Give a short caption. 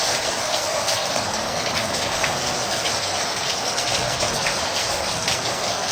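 Heavy rain falling steadily: a dense, even hiss of countless drops striking, with no lull or change.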